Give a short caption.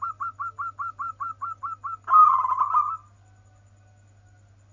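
Zebra dove (perkutut) singing, local 'warung kebek' style.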